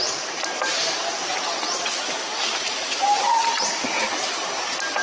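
Forest ambience with birds chirping in short rising calls over a steady high hiss, a whistled call about three seconds in, and a few sharp clicks, two near the start and one near the end.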